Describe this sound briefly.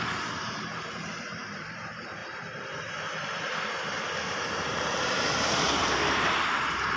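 Traffic passing close on a highway.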